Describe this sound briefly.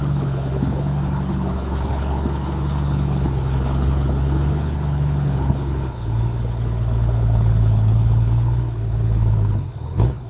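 Toyota Land Cruiser HDJ80's turbo-diesel straight-six working steadily under load as the truck climbs a steep slope.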